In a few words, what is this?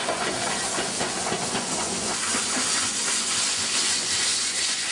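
steam locomotive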